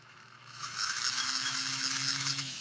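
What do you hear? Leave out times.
A die grinder grinding out the exhaust port of an aluminium F6A DOHC turbo cylinder head.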